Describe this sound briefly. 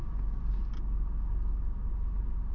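A car on the move: a steady low rumble of road and engine noise.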